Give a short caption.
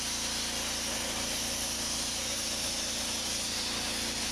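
Petrol pressure washer with a 13-horsepower engine running steadily.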